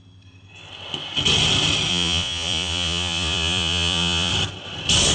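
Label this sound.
rocket motor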